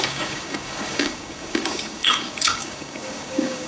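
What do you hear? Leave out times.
A person chewing a mouthful of redcurrants close to the microphone.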